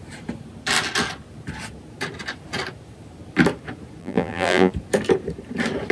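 Plastic LEGO pieces rustling and clicking as they are picked from a loose pile and pressed onto a build, with scattered short clicks and one sharper snap a little after five and a half seconds in.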